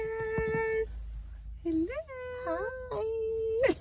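A woman's high voice holding long sung notes, sliding up into them and bending the pitch between them: about a second held at the start, then several swoops, then another long held note near the end.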